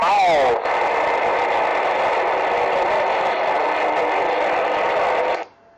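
CB radio speaker putting out a loud, steady rush of static with faint steady tones, which cuts off suddenly near the end as the incoming signal drops.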